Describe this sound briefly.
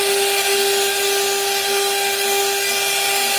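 CNC router spindle running with a steady high whine as its bit cuts grooves into a wood panel, with a continuous hiss from the cutting.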